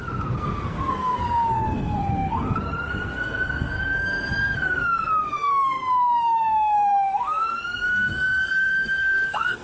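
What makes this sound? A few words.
siren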